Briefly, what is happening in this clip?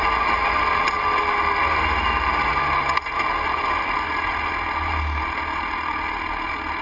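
Motorcycle engine running under way, with wind and road noise on the onboard microphone; the engine sound slowly shifts in pitch as speed changes.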